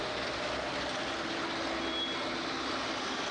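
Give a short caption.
Farm tractor engine running loud and steady, as in a tractor pull run.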